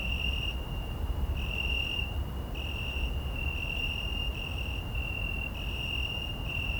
Dendraium, Chișinău, Moldova - The Cricket Symphony from the Dendrarium Park
The Cricket Symphony made in September from the Dedrarium Park. Enjoy!
12 September, 21:00